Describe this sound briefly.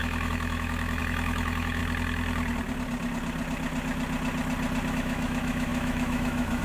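A small wooden fishing boat's engine running steadily, a low hum whose note shifts slightly a few times as its speed changes.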